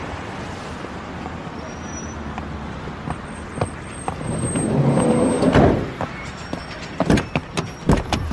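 Sliding side door of a Mercedes-Benz V-Class van run along its track, building to a thud about five and a half seconds in, then a few sharp clunks of the door and its latch.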